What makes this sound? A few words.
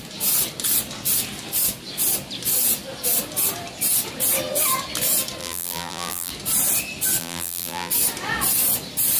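spray paint can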